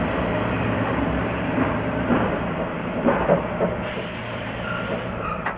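Cab of an Ichibata Electric Railway 2100 series electric train (ex-Keio 5000 series) rolling slowly through the depot. There is a steady running rumble and hum, a few clunks as the wheels cross rail joints and points, and a hiss of air about three and a half seconds in.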